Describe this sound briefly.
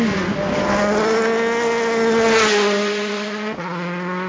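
Rally car driving flat out on a gravel stage and passing close by, its engine held high in the revs with brief dips in pitch.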